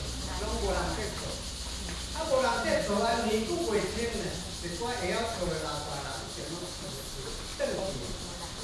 Paper Dome, 桃米里 Puli Township - Press conference
Old people introduce traditional fishing tools, Cicadas sound, Traffic sound